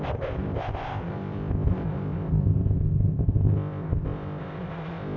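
Škoda Felicia rally car's 1.3-litre four-cylinder engine running hard, heard loud from inside the cabin; its pitch dips a little past one and a half seconds in, then climbs steadily toward the end as the car accelerates.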